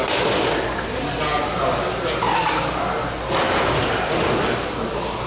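Indoor RC carpet-racing hall ambience: indistinct voices echoing in a large room, broken by two sharp knocks, the loudest about half a second in and another about three and a half seconds in.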